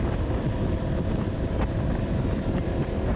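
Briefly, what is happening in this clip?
KTM Duke 200's single-cylinder engine running steadily while riding, with wind noise on the microphone and a constant road rumble; the engine note drifts slightly up and down with speed.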